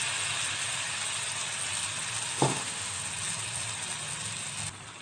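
Batter-coated green gram balls deep-frying in hot oil in a wok: a steady sizzle of bubbling oil, with a single knock about two and a half seconds in. The sizzle drops off sharply just before the end.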